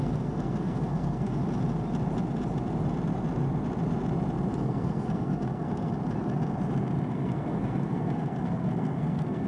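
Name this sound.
bucket drums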